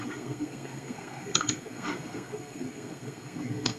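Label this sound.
computer mouse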